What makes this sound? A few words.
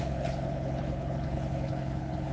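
ship engine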